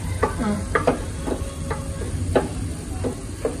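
A cooking spoon knocking and scraping against a pan as food is stirred, about a dozen irregular clicks over a low steady background.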